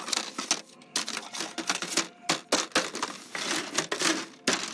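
Rapid, irregular clicking and crackling, with several sharper knocks among the clicks.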